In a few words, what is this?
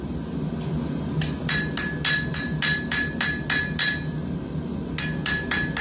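hammer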